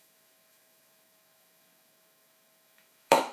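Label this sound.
knock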